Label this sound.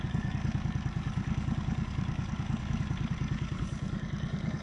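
sawmill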